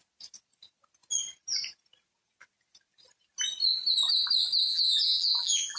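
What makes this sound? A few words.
bird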